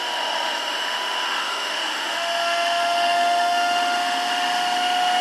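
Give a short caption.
Homemade permanent-magnet rotor motor with switched drive coils, running on its front drive plate alone: a whirring tone that climbs slowly in pitch and grows louder as the rotor gathers speed, over a steady high whine. Driving the one plate sounds totally different from driving both plates.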